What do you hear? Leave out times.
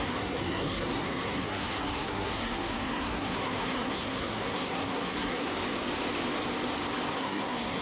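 Steady rush of moving water with a constant low hum: a fish tank's water pump or filter running.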